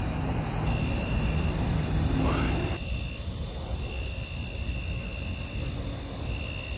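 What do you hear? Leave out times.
Night chorus of crickets.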